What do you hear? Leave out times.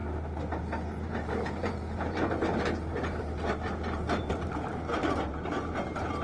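Hydraulic rock breaker on a Tata Hitachi excavator hammering rock in a rapid, uneven clatter of blows, over the steady drone of the excavator's diesel engine.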